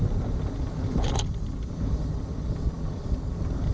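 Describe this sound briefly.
Honda ST1300 Pan European motorcycle being ridden, its V4 engine running under a steady, heavy low rumble of engine and wind noise on the bike-mounted microphone.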